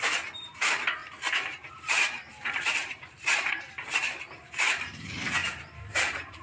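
Hand-cranked chaff cutter with a large spoked flywheel, its blades chopping green fodder: a sharp, regular chop about every two-thirds of a second as the wheel is turned.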